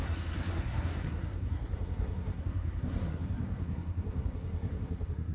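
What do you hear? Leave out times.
Side-by-side UTV engine idling steadily, with the pitch of engines wavering as machines rev.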